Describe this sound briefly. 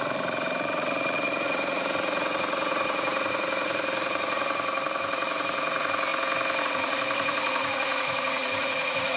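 Milling machine with a 1.5 kW synchronous motor and planetary gearbox running a T-slot cutter through a metal block, a steady machining sound of spindle and cutter at work.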